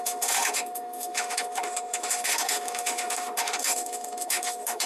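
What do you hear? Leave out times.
Electrical tape being pulled off the roll and wound around wire-nut connections in a motor's wiring box: a run of irregular crackling, tearing clicks, over a faint steady high hum.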